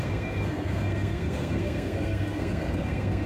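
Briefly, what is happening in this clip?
Union Pacific autorack freight cars rolling past close by: a steady, loud rumble of steel wheels on rail, with a faint steady high whine above it.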